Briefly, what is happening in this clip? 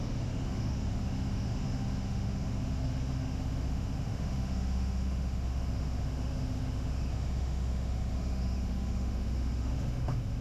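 Piper Arrow's engine and propeller heard from inside the cockpit during a touch-and-go: a steady low drone through the landing roll.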